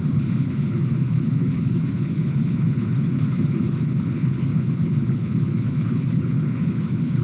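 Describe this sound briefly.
Steady low background noise with a faint high hiss and no distinct sounds.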